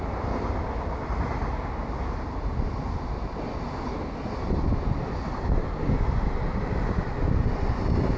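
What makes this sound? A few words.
freight train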